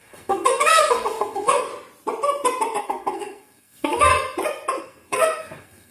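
A person's voice in four short phrases with brief gaps, high-pitched and animal-like rather than plain speech.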